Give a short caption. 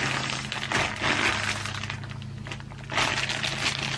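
A plastic bag crinkling and rustling in irregular bursts as it is handled and filled, over a steady low hum.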